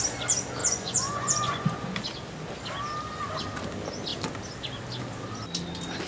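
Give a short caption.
Yard birdsong with chickens.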